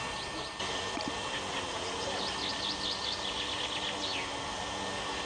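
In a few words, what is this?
footsteps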